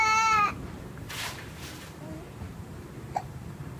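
A baby's drawn-out, high-pitched squeal, falling slightly in pitch and ending under a second in. A single faint click follows about three and a half seconds in.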